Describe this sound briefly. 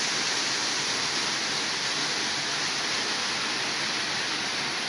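Waterfall: a steady, unbroken rush of water pouring down a rock face and splashing into a pool below.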